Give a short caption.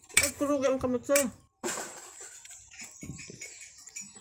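Close-up eating sounds: small clicks and scrapes on a plate as rice is scooped up by hand.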